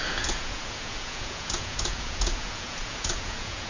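Computer mouse clicks, about six single clicks at irregular intervals.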